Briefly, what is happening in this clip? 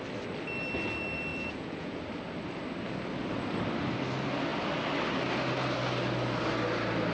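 Street traffic.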